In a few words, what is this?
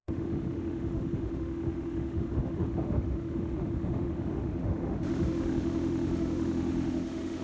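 boat engine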